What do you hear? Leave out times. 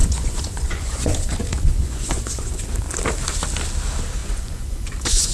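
A book and papers being handled on a desk: scattered soft knocks and clicks over a low steady hum.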